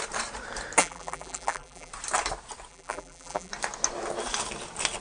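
Small ball ornaments clicking and tapping against one another and the wire star frame as they are pushed into it by hand: faint, irregular light clicks, with a few sharper ones.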